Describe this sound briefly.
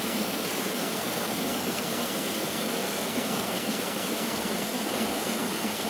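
Mountain stream water flowing out from among rocks: a steady, unbroken rush.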